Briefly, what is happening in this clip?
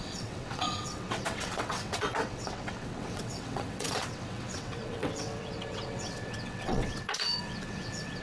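Scattered metal clinks, taps and knocks from hands and tools handling the cast-iron parts of a 1927 South Bend lathe's horizontal drive assembly as it is taken apart.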